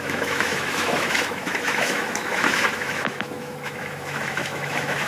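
Two dogs wading and splashing in the water of a plastic kiddie pool, with a sharp knock about three seconds in.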